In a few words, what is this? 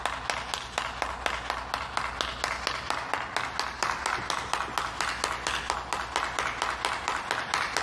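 clapping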